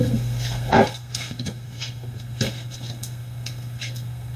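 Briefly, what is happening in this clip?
Handling noise from taking an angle grinder apart: a screwdriver working screws in the plastic motor housing, with scattered clicks and clinks of tools, screws and housing parts on the bench.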